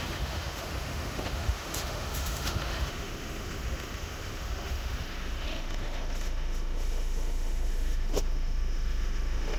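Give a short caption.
Wind buffeting the microphone as a low, uneven rumble, with occasional light knocks and clicks from the phone being handled.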